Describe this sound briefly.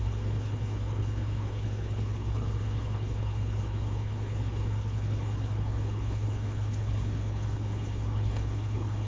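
A steady, loud low hum with a faint hiss above it, unchanging throughout, like room machinery running.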